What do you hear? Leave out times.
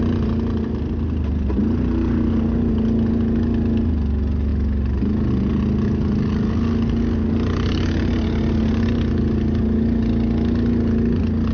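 Can-Am Outlander XMR 1000R's Rotax V-twin engine running steadily under throttle while riding.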